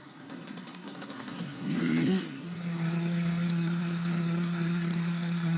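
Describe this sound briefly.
Motocross dirt bike engine revving on the throttle, its pitch climbing and dropping with gear changes.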